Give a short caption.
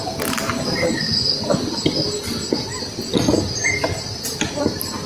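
A steady, high-pitched chorus of insects chirring.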